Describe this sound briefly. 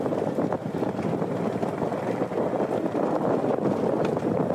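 Steady, loud running noise of a small vehicle's engine moving over rough ground, mixed with wind on the microphone.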